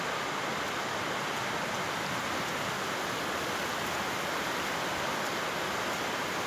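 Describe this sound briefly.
Muddy floodwater rushing and heavy rain falling, a dense steady rush of water noise.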